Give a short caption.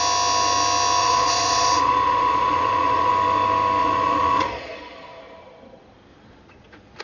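D-bit grinder's electric motor spinning a thin cut-off wheel with a steady high whine.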